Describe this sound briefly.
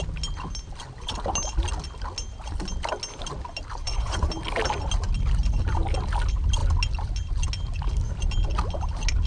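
Wind buffeting the microphone and water splashing against the hull of a small outrigger fishing boat at sea. A faint high ringing comes and goes.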